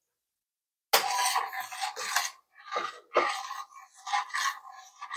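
Metal spoon stirring oatmeal in a stainless steel saucepan, scraping against the pot in repeated strokes that begin about a second in.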